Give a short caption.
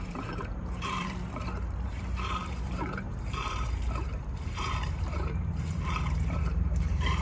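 Gasoline pouring from a red plastic gas can's spout into a plastic lawnmower fuel tank.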